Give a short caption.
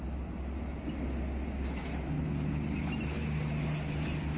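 Heavy diesel trucks driving past.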